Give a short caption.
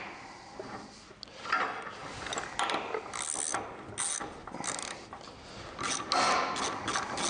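Hand ratchet wrench clicking as nuts are run onto the bolts of a truck frame rail. The clicks come in short uneven runs.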